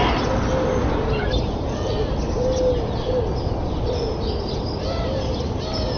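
Doves cooing: a string of short, soft coos repeating irregularly, with small birds chirping faintly higher up.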